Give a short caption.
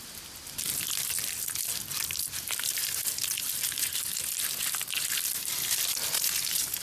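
Bare hands pressing, squeezing and patting wet mud into the wall of a mud stove: dense, irregular wet squelching and crackling.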